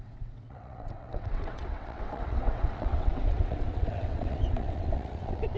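A steady low vehicle rumble that comes in about half a second in and holds until near the end.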